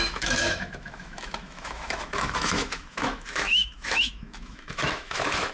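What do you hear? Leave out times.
Cardboard and plastic packaging being handled, rubbed and torn open, with scraping, knocks and several short high squeaks.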